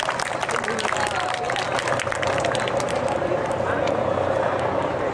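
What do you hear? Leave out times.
Scattered applause from an audience.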